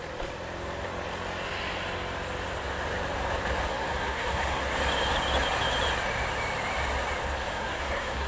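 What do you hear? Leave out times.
Steady rushing of tyre and wind noise while riding along a road, with wind rumbling on the microphone.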